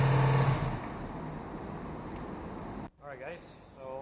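Honda V45 Sabre's 750 cc V4 engine idling with a steady note, on what is described as a little bit of a finicky idle, then shut off less than a second in, its sound dying away within about half a second.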